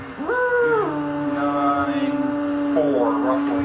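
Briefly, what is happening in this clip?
Vacuum-tube shortwave receiver whistling through its speaker as it is tuned to the test transmitter's signal.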